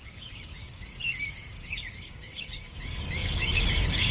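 Nature ambience of crickets chirping in a steady, even rhythm about three times a second, with hooked, rising calls beneath them. About three seconds in, a low rushing noise swells up under the chirping.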